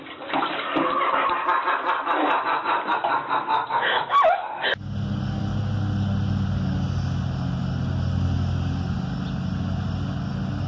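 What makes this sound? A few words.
water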